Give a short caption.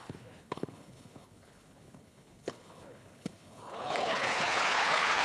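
A few sharp strikes of a tennis ball on rackets: a serve, a return and a volley.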